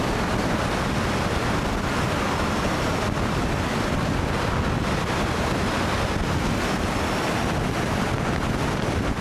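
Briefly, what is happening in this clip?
Steady rushing wind noise on the microphone from a moving car, over the car's road and engine noise.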